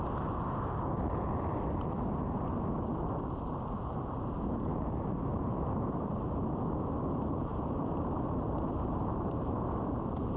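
Airflow rushing over the skydiver's body-mounted camera microphone while descending under an open parachute canopy, a loud, steady wind rumble.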